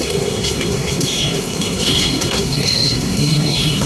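Hand mixing dry spiced gram flour in an aluminium pot, working in a little hot oil just added. It is heard over a steady hiss, with a few light knocks against the pot.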